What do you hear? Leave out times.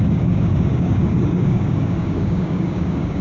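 Cabin noise of a Boeing 777-200ER taxiing: a steady low rumble heard through the fuselage, easing off slightly.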